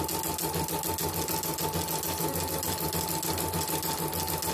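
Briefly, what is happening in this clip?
CNY portable embroidery machine stitching at speed: a rapid, even run of needle clicks over a steady motor whine. It is running smoothly with no trouble on a test stitch-out after repair.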